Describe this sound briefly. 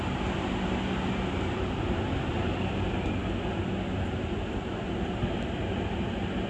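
Mexico City Metro Line 2 rubber-tyred train running between stations, heard on board: a steady loud rumble with a low hum.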